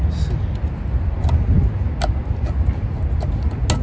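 A few sharp metallic clicks and ticks as pliers work on the rear drum-brake shoes and their springs, the loudest near the end and one with a short ring. Under them runs a steady low rumble.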